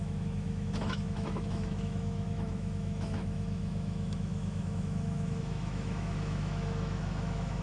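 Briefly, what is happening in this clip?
Ram tow truck's engine idling steadily close by.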